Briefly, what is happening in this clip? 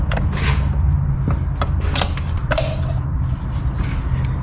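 Scattered light metallic clicks and scrapes of a screwdriver prying and tapping inside an aluminium Chrysler 727 transmission case.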